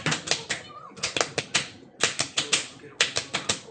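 Rapid run of sharp hand claps, about four or five a second, with short breaks about two and three seconds in.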